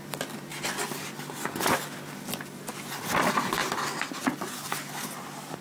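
Book pages being turned by hand: paper rustling and crinkling in a run of short scrapes and snaps, loudest about one and a half seconds in and again around three seconds in.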